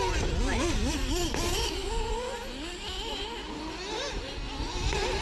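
Several radio-controlled model racing cars running round the track at once, their motors rising and falling in pitch as they accelerate and brake. Two sharp clicks stand out, about a second in and near the end.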